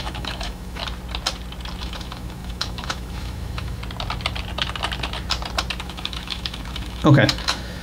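Computer keyboard typing: an irregular run of faint key clicks as code is entered.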